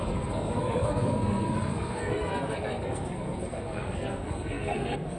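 Shouting and chatter of footballers and spectators carrying across an open pitch, over a steady background rumble.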